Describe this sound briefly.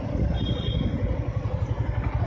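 Motorcycle engine running as the bike rolls slowly along a rough dirt road, a steady low rumble with a rapid pulse.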